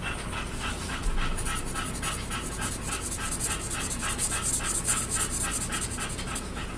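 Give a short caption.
A dog panting in a quick, steady rhythm over a low steady hum.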